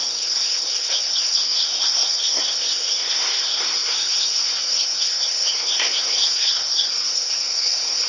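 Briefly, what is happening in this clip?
A steady, high-pitched chorus of insects, with a fast pulsing trill that comes and goes over it. Now and then large banana leaves rustle as they are lifted and laid down, with a couple of light clicks.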